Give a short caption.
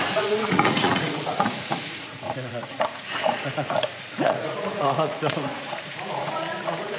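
Monkfish kebabs and vegetables sizzling in hot oil in a large steel pan over a gas flame, with the clatter and scrape of the pan being shaken and tossed.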